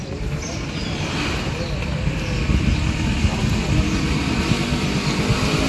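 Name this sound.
motor vehicle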